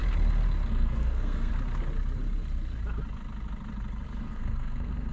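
Diesel Maruti Brezza SUV's engine running, heard from inside the car as a steady low rumble.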